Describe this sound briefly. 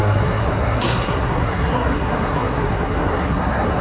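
Steady background hiss and hum of ambient noise.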